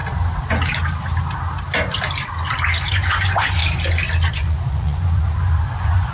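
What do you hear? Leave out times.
Small splashes and drips of water in a tub as a duck bathes in it, over a steady low hum.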